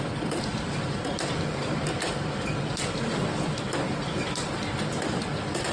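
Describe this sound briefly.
Soap-bar chain conveyor machine running with a steady low hum.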